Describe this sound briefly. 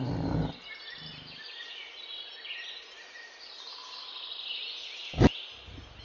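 Tiger growls over chirping birds.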